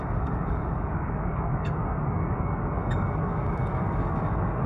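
Jet engines of a Boeing airliner running at takeoff power on the runway: a steady rumble with a thin high whine. Two short high calls cut through, about two and three seconds in.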